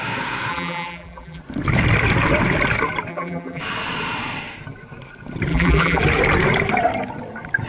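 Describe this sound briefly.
Scuba diver breathing through a regulator underwater.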